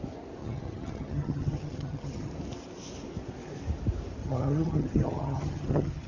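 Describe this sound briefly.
Footsteps going down a stairway and along a station platform: irregular low thumps.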